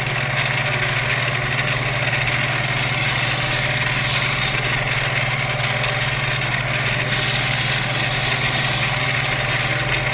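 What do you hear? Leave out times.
1998 Shoptask XMTC Gold lathe-mill combo running, its motor and spindle turning the 3-jaw chuck with a steady low hum.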